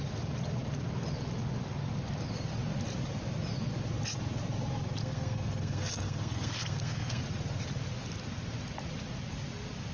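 Steady low motor rumble, with a few short dry crackles of a baby macaque handling a stiff dead leaf, the sharpest about halfway through.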